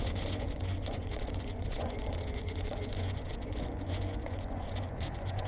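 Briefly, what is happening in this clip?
Riding noise from a bike-mounted camera on a moving e-bike: a steady, loud rumble with many small rattles and clicks as the bike rolls over block paving.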